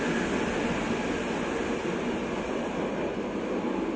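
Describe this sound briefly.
Madrid Metro series 2000B electric train pulling out of the station: a continuous loud rumble of wheels on rails and traction motors.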